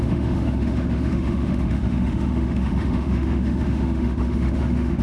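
Historic sports racing car's engine idling steadily, with a rapid, even firing beat.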